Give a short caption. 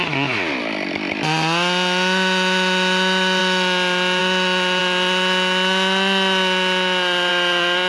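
Husqvarna 572 XP two-stroke chainsaw running hard, cutting through a large ash log.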